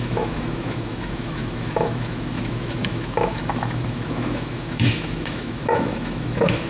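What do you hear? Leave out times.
Warmink Wuba mantel clock ticking steadily, with louder irregular knocks and clicks from the clock being handled.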